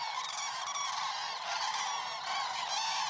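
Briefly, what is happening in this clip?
A flock of geese calling, many honks overlapping in a dense, continuous chorus.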